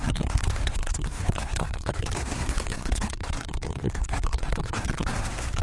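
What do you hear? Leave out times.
Strong sea wind buffeting the microphone in a loud, fluttering low rumble, over waves washing against the rocks.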